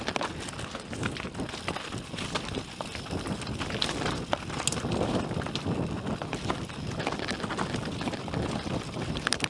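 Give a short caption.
YT Industries Capra AL Comp mountain bike descending a rocky dirt trail, its tyres rumbling and rattling over stones with many sharp clicks and knocks.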